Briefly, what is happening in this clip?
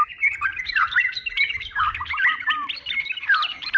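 Yellow-vented bulbuls chattering: repeated bursts of quick, bubbling notes, many run together into fast trills.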